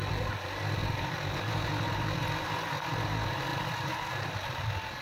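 Motorcycle engine running as the bike rides along a rough dirt road, a low rumble that eases off near the end.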